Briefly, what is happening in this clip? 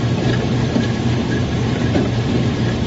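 Steady rain falling in a thunderstorm: a dense, even patter of drops with a low steady hum underneath.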